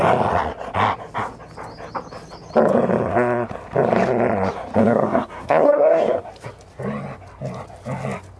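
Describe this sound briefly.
Newfoundland dog growling and grumbling in loud, rough bursts.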